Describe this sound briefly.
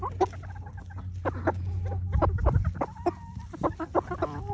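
Hens clucking in short calls while pecking at scattered grain, with a quick scatter of small sharp taps throughout.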